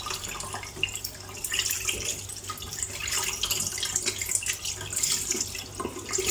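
Tap water running into a stainless steel sink and splashing over a whole tilapia as it is rinsed and turned by hand.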